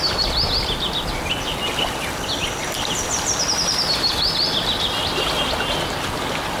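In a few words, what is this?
bird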